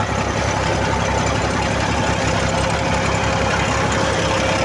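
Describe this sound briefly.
HMT 4922 tractor's diesel engine running steadily with a Prachi axial-flow paddy thresher working alongside it: a fast, even engine chug under a steady hum.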